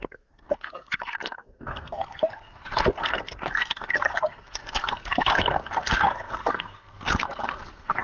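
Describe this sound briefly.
Water sloshing and gurgling around the camera, with many irregular small clicks and pops.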